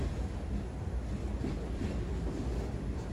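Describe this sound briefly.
Freight train of refrigerated boxcars rolling past, a steady rumble of steel wheels on rail with clacks over the rail joints.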